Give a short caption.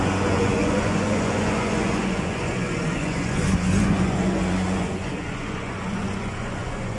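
Backhoe loader's diesel engine running steadily.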